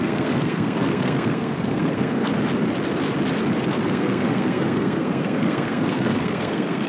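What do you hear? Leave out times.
CH-53 heavy-lift helicopter flying: steady, heavy rotor and turbine noise.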